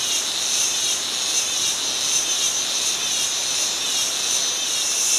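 A steady, high-pitched chorus of forest insects, growing a little louder near the end.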